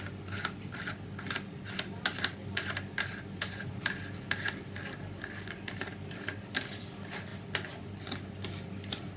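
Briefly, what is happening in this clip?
Airsoft Moscart shotgun shell being filled with 6 mm BBs through its loading port with a tube-style BB loader.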